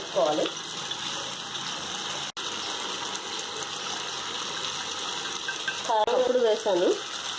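Tomato chutney sizzling steadily in a pan on a gas stove, with a voice speaking briefly at the start and again near the end.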